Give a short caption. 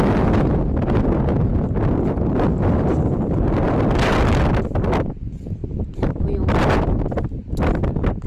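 Wind buffeting the microphone outdoors.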